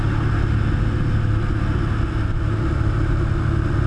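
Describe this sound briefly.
Cessna 182 single-engine piston plane's engine and propeller droning steadily, heard from inside the cabin.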